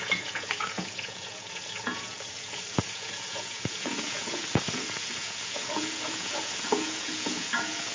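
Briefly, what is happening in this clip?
Onions and ginger-garlic paste sizzling in hot oil in a metal pot, stirred with a wooden spoon that scrapes and knocks sharply against the pot a few times.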